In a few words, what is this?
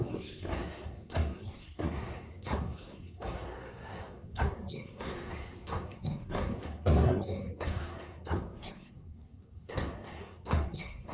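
ratchet wrench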